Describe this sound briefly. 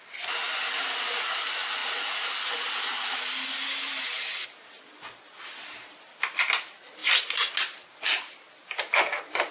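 Wrench and metal tooling clicking and clinking on the lathe's toolpost and cross-slide.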